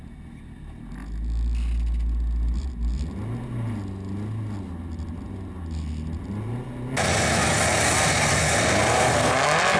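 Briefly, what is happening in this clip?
Turbocharged Honda K-series four-cylinder in a Civic hatchback, first heard from inside the cabin, its revs wavering at the line.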